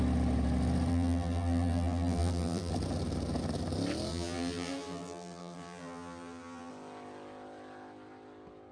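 Drag race car launching and accelerating hard. The engine's pitch climbs right away, holds, and climbs again about four seconds in, then the sound fades steadily as the car pulls away down the track.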